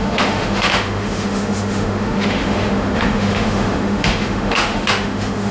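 Steady electrical hum of kitchen equipment, with a handful of short knocks and taps as raw salmon fillets are lifted, turned over and set back down on a porcelain plate while being salted.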